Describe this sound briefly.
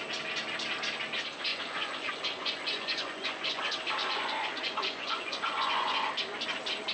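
A continuous fast rattling chorus of rapid even pulses, under a steady high whine. A few short calls come through.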